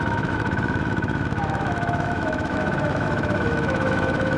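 Several Kubota ZT walking tractors' single-cylinder diesel engines running together with a steady rapid chugging as the cage-wheeled machines work a flooded rice paddy.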